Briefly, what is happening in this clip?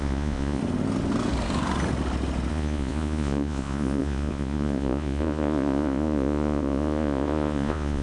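CFMOTO 450NK's parallel-twin engine with a 270° crank, running loud through dual SC Project mufflers. It is revved up and eased off again and again.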